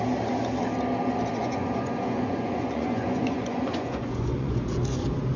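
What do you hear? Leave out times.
Metal spatula scraper rasping rust and softened gunk off a rusty old vise, in irregular scraping strokes.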